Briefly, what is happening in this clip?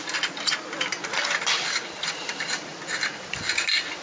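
Sharp clicks and clinks of a Coleman lantern's metal top cap and parts being handled as it is taken off.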